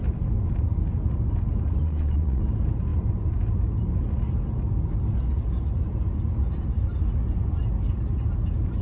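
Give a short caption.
Steady low rumble of a car driving, heard from inside the cabin: road and engine noise.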